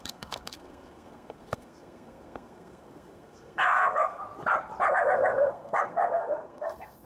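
Dog barking in play: a quick run of barks lasting about three seconds, starting about four seconds in.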